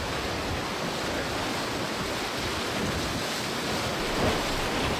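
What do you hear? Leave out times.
Rushing whitewater of river rapids churning around a drift boat, with wind buffeting the microphone.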